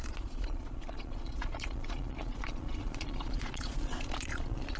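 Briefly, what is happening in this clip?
Close-miked chewing and mouth sounds of a person eating a fried macaroni-and-cheese ball whose breading has gone soft, with short clicks and a plastic fork scraping in a plastic container, over a steady low hum.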